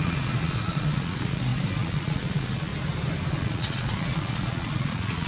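Outdoor ambience: a steady high-pitched insect drone over a low steady rumble, with a faint short chirp near the start and a few faint ticks later on.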